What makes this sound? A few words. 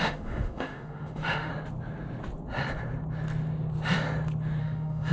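breathing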